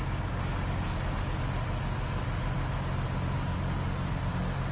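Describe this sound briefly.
Heavy diesel engines of dump trucks and a loader running a snowblower, a steady low drone under a continuous rushing noise.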